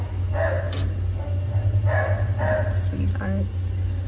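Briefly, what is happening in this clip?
Dogs barking repeatedly, short separate barks spread through the whole stretch, over a steady low hum.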